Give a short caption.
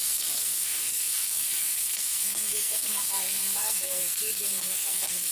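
Ground pork, garlic and onion sizzling in hot oil in a pan, with a metal spoon scraping and clicking against the pan as it is stirred.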